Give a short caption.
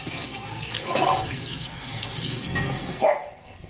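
Several dogs eating from steel bowls on a tiled floor, with wet lapping and bowls clinking and scraping.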